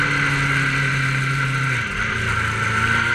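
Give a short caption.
The filming vehicle's engine pulls away from a standstill and accelerates.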